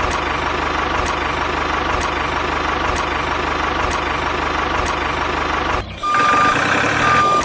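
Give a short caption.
Heavy vehicle engine running steadily, with a reversing alarm beeping in short runs.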